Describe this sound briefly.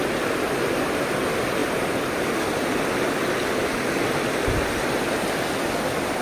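River current rushing and rippling steadily past the bank.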